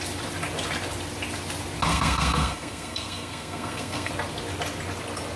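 Four or five quick knocks against a metal cooking pot on the stove, about two seconds in.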